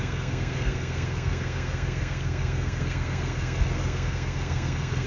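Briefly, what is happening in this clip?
A river cruise boat's engine running steadily while the boat is under way, a low even hum.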